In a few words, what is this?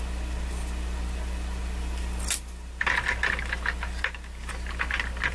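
tape runner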